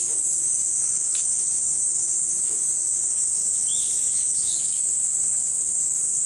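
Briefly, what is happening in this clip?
Steady high-pitched drone of summer cicadas.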